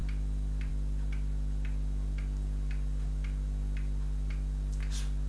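Clock ticking steadily, about two ticks a second, over a constant low electrical hum.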